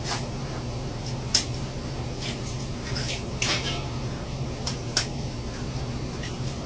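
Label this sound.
hum and clicks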